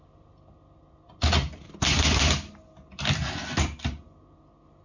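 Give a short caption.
Olivetti Lettera 32 manual typewriter being typed on.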